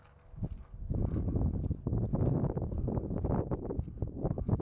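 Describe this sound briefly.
Footsteps through grass, with wind buffeting the microphone, in dense uneven bursts.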